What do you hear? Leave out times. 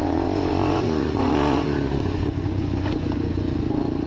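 Small ATV engine running with the throttle rising and falling, as when the quad is being ridden, with some clatter.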